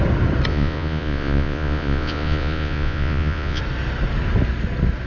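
Motorcycle being ridden along, its engine running under heavy wind rumble on the microphone. Three short high clicks come about a second and a half apart.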